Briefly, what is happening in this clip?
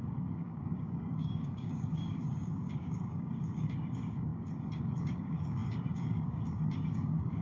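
Steady low road and engine noise inside a moving car's cabin at traffic speed.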